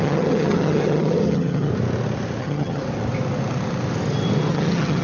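Street traffic of motor scooters and motorcycles running past with a steady engine hum; the engine note drops lower about one and a half seconds in.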